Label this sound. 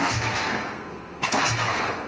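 pile driver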